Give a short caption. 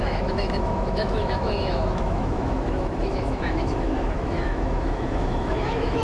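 Dubai Metro train running along its elevated track, heard from inside the car: a loud, steady rumble with a constant whine over it.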